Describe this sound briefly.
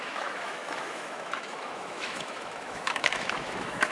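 Skateboard on a concrete skate-plaza ledge: wheels rolling, the board sliding along the ledge.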